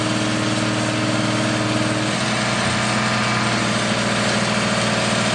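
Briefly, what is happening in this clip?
John Deere 690B excavator's six-cylinder John Deere 6404T diesel engine running steadily while the machine works its boom, stick and bucket and swings. The engine note holds, with small shifts in pitch now and then.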